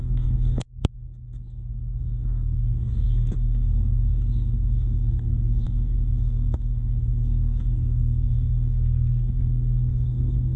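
Steady low engine drone with an even hum, cutting out abruptly for a moment about a second in.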